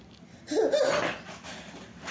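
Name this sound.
baby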